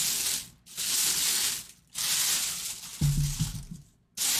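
Clear plastic bag around a full-size football helmet crinkling as the bagged helmet is handled and turned, in four bursts of about a second each with short breaks between.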